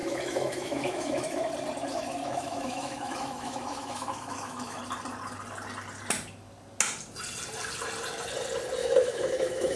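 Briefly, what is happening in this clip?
Liquid candle wax pouring from the Pour X-Press 4500 dispenser's nozzle into glass jars, three pours one after another. Each pour is a steady running stream whose pitch rises slowly as the jar fills. Sharp clicks sound where one pour ends and the next begins.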